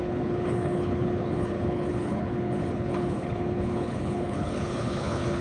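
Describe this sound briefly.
Flatbed tow truck running steadily as its winch pulls a BMW convertible up the tilted bed, a constant hum with a held tone.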